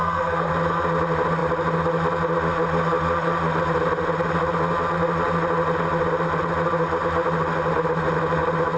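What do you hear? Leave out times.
Multirotor drone's motors and propellers whirring steadily in flight, a high whine whose pitch wavers slightly as it holds and shifts position.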